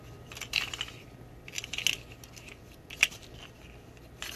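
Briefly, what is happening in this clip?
A hard plastic Transformers action figure being handled: scattered small clicks and brief rustles as its joints, wheels and parts are moved and fitted.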